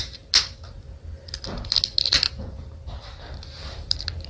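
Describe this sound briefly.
Scattered sharp clicks and small snaps of fingers picking at a small hard object close to the microphone, trying to work a pearl loose; about a dozen, irregular.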